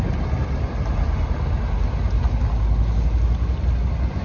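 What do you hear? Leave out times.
Diesel engine of Nishi Tokyo Bus's trailer bus, a locomotive-styled tractor unit pulling a passenger trailer, running as it moves off and drives past.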